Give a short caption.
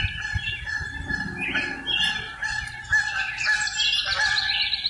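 Many birds calling and singing together, a dawn chorus, over a steady high tone.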